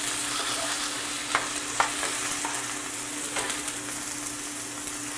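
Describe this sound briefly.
Chopped onion, garlic and green chiles sizzling gently in olive oil in a nonstick frying pan, a steady soft hiss broken by scattered light clicks of a spatula against the pan.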